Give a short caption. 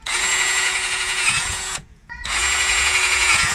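Power drill with a twist bit boring small holes through a PVC pipe cap.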